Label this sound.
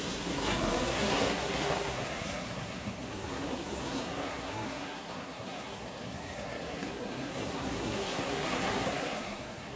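ocean surf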